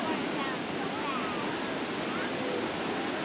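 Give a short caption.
Creek water pouring over a low weir into the pool below: a loud, steady rush that holds even throughout.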